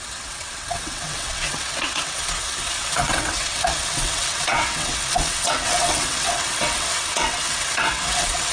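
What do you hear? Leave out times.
Minced meat sizzling in a stainless steel pan, its water mostly cooked off.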